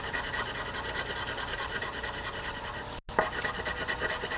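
Coloured pencil rasping rapidly back and forth on paper as an area of a drawing is shaded in. The sound cuts out completely for an instant a little over two and a half seconds in.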